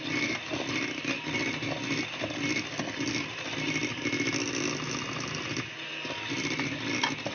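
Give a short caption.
Electric hand mixer running steadily.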